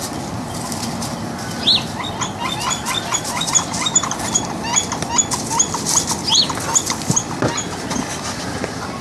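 Yellow-shafted flicker giving a run of short, evenly spaced call notes, about two or three a second, for some five seconds. A single sharp knock near the end is the loudest sound.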